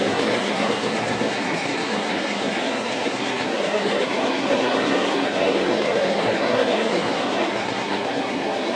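Freight train cars rolling past, a steady noise of steel wheels on rail with a light rattle.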